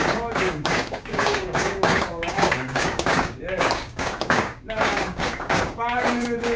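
Hand claps and taps keeping a steady beat, as a group clapping along to a church-style rhythm, with a voice holding long notes near the end.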